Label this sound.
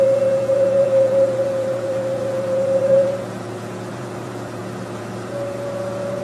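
flute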